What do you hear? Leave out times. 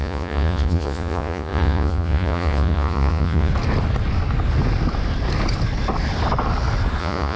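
Wind buffeting the helmet camera's microphone during a fast mountain-bike descent, a steady low rumble, with tyres running over a loose dirt and gravel trail and scattered small clicks and rattles from the bike.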